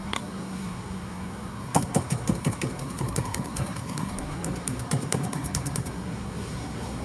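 Rapid series of about twenty light clicks over some four seconds as a computer's volume-up key is pressed again and again, turning the volume to full, over a faint steady low hum.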